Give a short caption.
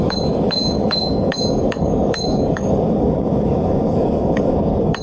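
Hand hammer striking the top end of a hot steel bar held upright in tongs on a thick steel plate, upsetting the bar to thicken it.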